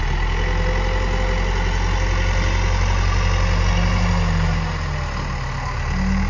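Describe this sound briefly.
Diesel engine of an Escorts Digmax backhoe loader working under load as its front bucket pushes into and lifts soil, revs stepping up and down.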